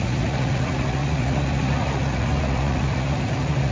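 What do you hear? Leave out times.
Steady drone of heavy machinery at a hydraulic truck dump holding a loaded semi trailer tipped nose-up to unload cottonseed: a constant low hum at one pitch.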